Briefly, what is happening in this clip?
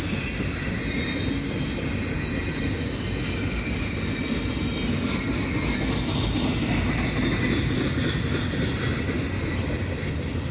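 Double-stack intermodal freight cars rolling past on a CSX freight train.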